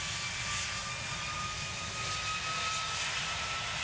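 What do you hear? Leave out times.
Jet engines of a cargo jet spooling up.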